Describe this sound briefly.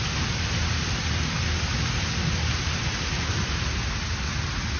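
Fountain jets falling and splashing into their basins: a steady rushing hiss of water, with a low rumble underneath.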